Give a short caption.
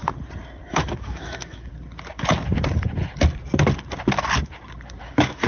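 Trash being rummaged through in a dumpster: plastic bags and cardboard rustling and crinkling, with scattered knocks and clatters of items being moved.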